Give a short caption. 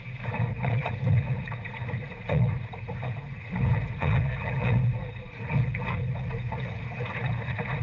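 Water rushing along and slapping irregularly against the hull of a Mercury-class sailboat under sail, with a continuous low rumble of water and wind at the deck-level microphone.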